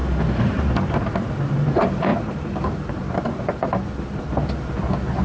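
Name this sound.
toy truck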